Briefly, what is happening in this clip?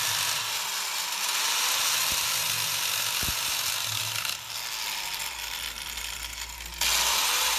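Handheld angle grinder grinding the steel splines of a rebuilt pinion shaft: a loud, steady, harsh hiss of the disc on metal, with the motor's pitch dipping and recovering a few times under pressure.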